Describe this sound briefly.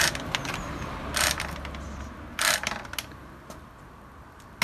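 Honda Express NC50 moped being pedalled over to crank its engine, which does not yet fire: the chain and pedal mechanism ratchet and clatter, with four sharp rattling bursts.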